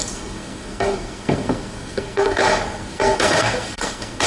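Light clicks and knocks of plastic parts as a food processor's feed-tube pusher and lid are handled and fitted, a string of sharp taps after a quiet first second.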